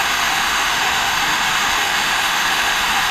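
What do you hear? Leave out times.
Hot air rework station blowing a steady, even hiss of hot air from its nozzle while reflowing solder paste on a circuit board.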